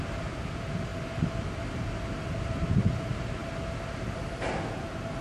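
Steady hum and rumble of the AIDAblu cruise ship's on-board machinery and ventilation, with one constant tone running through it and a few dull low thumps.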